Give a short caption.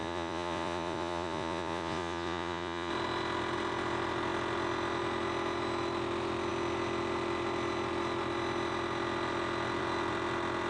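Dremel Digilab LC40 laser cutter running a cut through cardboard: a steady, even mechanical hum that does not change.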